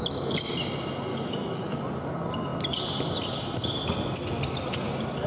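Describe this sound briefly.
Basketball shoes squeaking on a hardwood court again and again as players run, with a ball being dribbled.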